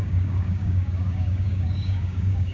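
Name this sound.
car engine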